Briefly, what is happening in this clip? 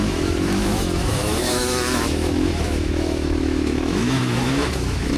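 KTM SX-F Factory Edition single-cylinder four-stroke motocross bike engine, revving up and down hard as it is ridden round the track.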